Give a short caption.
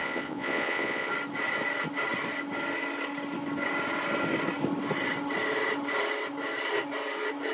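Small electric wood lathe running with a steady motor hum while a hand-held turning chisel cuts a spinning glued-up wooden vase blank. The cutting is a continuous scraping hiss of shavings, broken by many short breaks.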